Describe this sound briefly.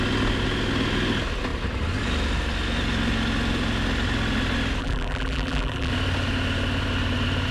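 KTM adventure motorcycle's parallel-twin engine running at a steady road speed, heard from the rider's seat.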